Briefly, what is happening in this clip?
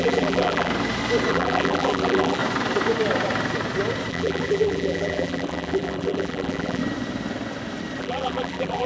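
Mi-24 attack helicopter flying low past, its rotor and turbines giving a steady, continuous sound, mixed with a crowd's voices.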